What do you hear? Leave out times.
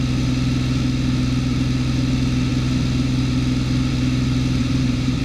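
Cessna 210's flat-six piston engine and propeller droning steadily, heard from inside the cabin in flight.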